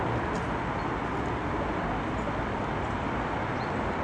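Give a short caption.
Steady outdoor background noise, an even hiss with no clear single source.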